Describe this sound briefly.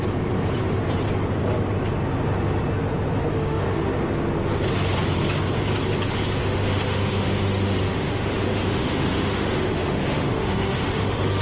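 John Deere 4066M compact tractor's diesel engine running under steady load, driving a PTO-powered Fieldmaster GM180BB mulching mower through gorse.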